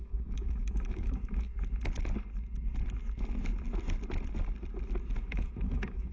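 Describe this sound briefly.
Mountain bike riding fast over a dirt forest trail, heard from a rider-carried action camera: a steady wind-and-tyre rumble with frequent sharp clicks and rattles over bumps.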